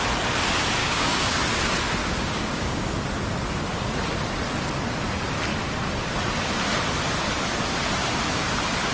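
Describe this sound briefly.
Ocean surf breaking and washing through the shallows in a steady, loud rush.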